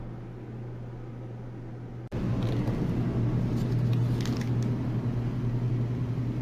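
Steady low hum with a rushing background noise, stepping louder at a sudden cut about two and a half seconds in. A few light plastic clicks near the middle as a takeaway food tray is handled.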